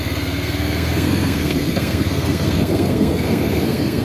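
Bajaj Pulsar 150's single-cylinder air-cooled engine running steadily with a fast, even beat as the motorcycle rides along.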